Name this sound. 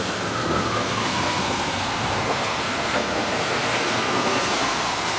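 siren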